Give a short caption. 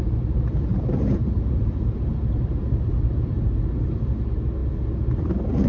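Steady low rumble of a car's tyres and engine heard from inside the cabin on a wet road.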